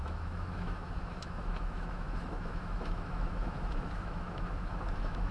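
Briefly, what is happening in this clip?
Toyota Tundra pickup driving slowly over a gravel dirt road, heard from inside the cab: a steady low engine drone under rough tyre noise.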